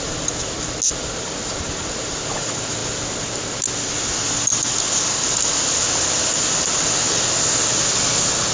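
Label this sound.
traffic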